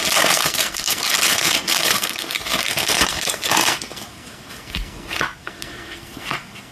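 Plastic foil wrapper of a Topps Cricket Attax trading-card pack crinkling as it is torn open and pulled off the cards, for about four seconds. Then a couple of sharp clicks as the stack of cards is handled.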